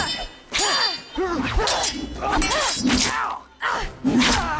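Metal blades clashing in a fight: two ringing clangs, at the start and about a second in. Then come further blows and thuds mixed with strained grunts and pained cries from the fighters.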